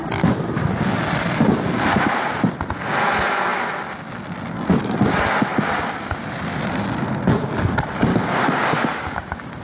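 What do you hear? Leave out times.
Aerial fireworks shells bursting in the sky, a rapid irregular series of sharp bangs, often several close together, over a continuous noisy wash of sound between the bursts.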